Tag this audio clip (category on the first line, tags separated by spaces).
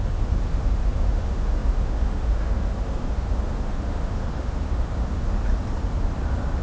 Soundscapes > Nature
artistic-intervention raspberry-pi sound-installation modified-soundscape Dendrophone weather-data data-to-sound field-recording phenological-recording natural-soundscape alice-holt-forest soundscape nature